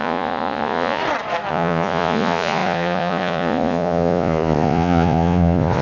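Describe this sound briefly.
Rally car engines at full throttle, the pitch climbing and dropping again and again through gear changes.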